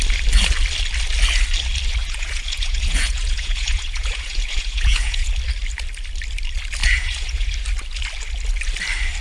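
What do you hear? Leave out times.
Lake water sloshing and lapping against an action camera held at the surface as its wearer moves through the water, rising and falling unevenly, over a constant low rumble.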